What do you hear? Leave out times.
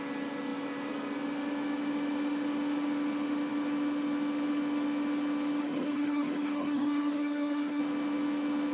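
A steady electrical hum.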